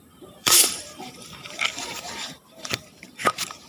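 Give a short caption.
A sharp snap of a line-tethered fishing shot being fired.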